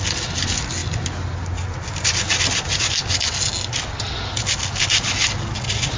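Benchmade pocketknife blade slicing and scraping through an onion held in the hand: a quick, irregular run of crisp cutting strokes, several a second.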